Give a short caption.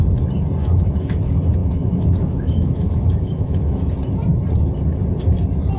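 Steady low rumble of a passenger train running at speed, heard from inside the carriage, with scattered faint clicks and knocks from the running gear.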